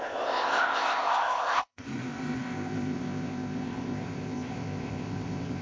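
A noisy wash of sound that cuts off abruptly about two seconds in, followed by a steady low hum with a hiss underneath.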